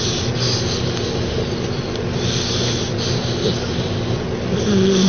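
A 12-week-old American Bulldog puppy snoring in his sleep, three hissing breaths about two and a half seconds apart. The last ends in a short, louder, falling low tone. The owner puts the snoring down to his large overbite.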